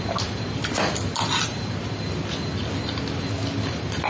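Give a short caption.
A metal spoon clicking and scraping as rice and side dishes are scooped from a paper food wrapper. The clicks come irregularly.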